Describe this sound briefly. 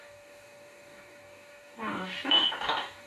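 A metal teaspoon clinking against small glass bowls as olive oil is spooned out.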